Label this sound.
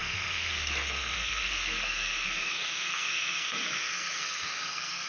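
frying food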